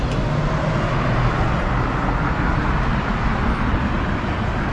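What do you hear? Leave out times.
City street traffic: a steady low rumble of cars passing through an intersection.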